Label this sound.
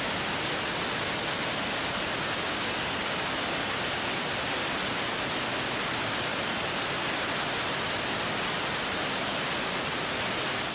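waterfall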